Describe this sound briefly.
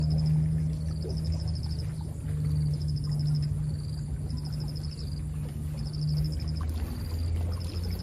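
Low, steady engine drone of a distant motorboat.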